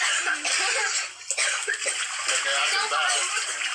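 Water splashing and sloshing in an inflatable kiddie pool as several people move about in it, with voices talking and calling out over it throughout. A sharp splash or knock comes about one and a half seconds in.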